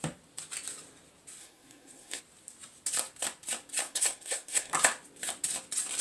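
A deck of cards being shuffled by hand: faint handling at first, then a quick run of card flicks from about two and a half seconds in.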